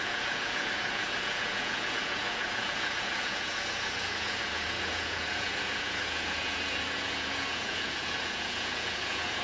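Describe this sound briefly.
Homemade band sawmill running, its blade cutting lengthwise through a teak log: a loud, steady, unbroken sawing noise.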